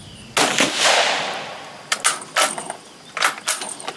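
A single shot from an Italian Vetterli 1870/87/15 rifle converted to 6.5mm Carcano: a sharp crack about half a second in, with an echo dying away over the next second or so. Then four metallic clacks as the rough, far from smooth bolt action is worked.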